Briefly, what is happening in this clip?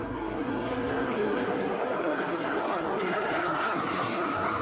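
Two propeller-driven aerobatic display planes flying a close formation pass, their engines droning together.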